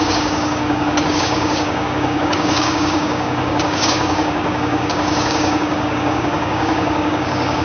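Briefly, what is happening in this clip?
Large electric dough-kneading machine running steadily, its motor giving a constant hum as the kneading arm churns bread dough in the bowl.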